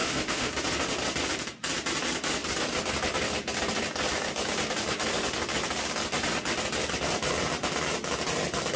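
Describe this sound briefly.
A long hanging string of firecrackers going off in a continuous, rapid crackle of loud pops.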